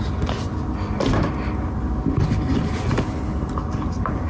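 A snug cardboard iPhone box lid being pulled up off its base by hand. There is a faint scrape of the sliding cardboard about a second in, then soft clicks and handling rustles.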